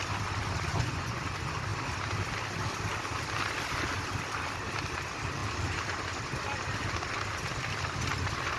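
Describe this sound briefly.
Steady engine hum and road and wind noise of a vehicle driving at speed, heard from inside.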